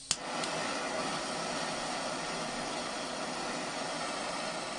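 Handheld gas blowtorch lit with a single sharp click, then burning with a steady hiss.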